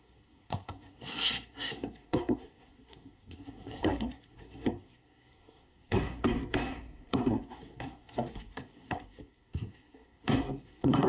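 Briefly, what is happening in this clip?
Plastic pipe and elbow fittings knocking and scraping on a wooden workbench as they are pushed together and slid through the sleeves of a fabric hammock. The knocks are irregular.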